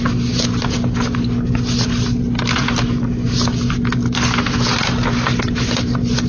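Pages of a handmade paper junk journal being turned by hand: soft rustling and flips of stiff paper, with a couple of louder flicks about four and a half and five and a half seconds in. A steady low hum runs underneath.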